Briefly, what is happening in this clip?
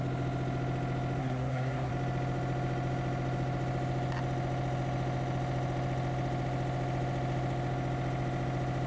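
Small excavator's diesel engine idling steadily.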